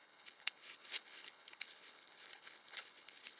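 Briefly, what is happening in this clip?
Light metallic clicks and ticks of a hex key, turned by hand and with pliers, driving the screws back into a small engine's plastic cover.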